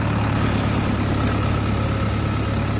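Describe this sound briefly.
Mahindra 585 DI tractor's diesel engine running steadily.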